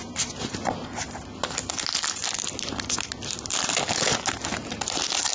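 Shiny foil wrapper of a trading card pack being torn open and crinkled by hand, in several short rips and rustles.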